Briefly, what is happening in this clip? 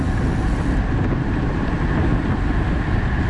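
Steady rush of wind and road noise while riding a road bike in a race, loud and low, with a thinner high hiss coming and going several times.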